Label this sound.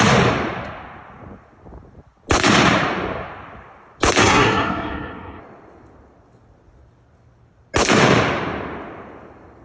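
rifle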